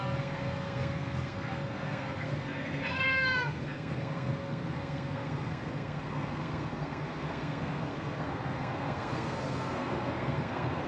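A Bengal cat meows once, about three seconds in: a single short call that rises and then falls in pitch, over a steady low background hum.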